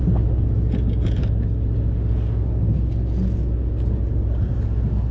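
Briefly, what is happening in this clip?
Fishing boat's engine running with a steady low drone. Scattered clicks, knocks and clatter sound over it.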